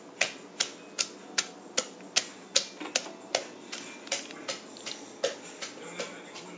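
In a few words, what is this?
mortar and pestle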